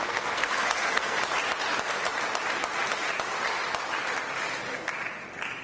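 Audience applauding, a dense steady clapping that tapers off into a few last claps near the end.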